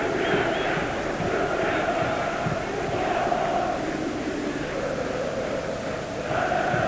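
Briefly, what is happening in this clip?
Football stadium crowd chanting in unison.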